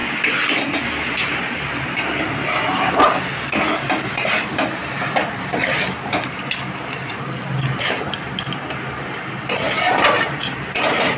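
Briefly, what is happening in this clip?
Chopped mushrooms sizzling in hot oil and masala in a metal kadai while a steel spatula stirs them.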